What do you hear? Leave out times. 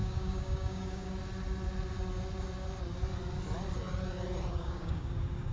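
DJI Mavic quadcopter flying close by.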